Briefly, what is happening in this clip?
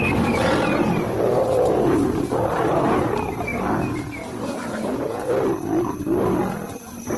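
Lions fighting: a male lion attacks lionesses, which fight back.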